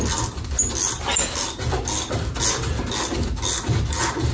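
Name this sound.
bolt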